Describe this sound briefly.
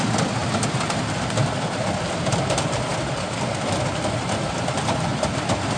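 Steady road and tyre noise with a low engine rumble inside a vehicle's cab, driving on a wet road in the rain, with scattered light ticks.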